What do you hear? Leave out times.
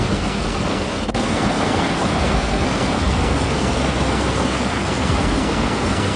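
Mountain waterfall, a tall narrow cascade plunging down a rock face onto boulders: a steady rush of falling water.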